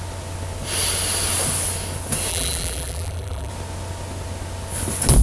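A person breathing out heavily through the nose, a long breath and then a shorter one, over a faint steady electrical hum. About five seconds in, a single loud thump.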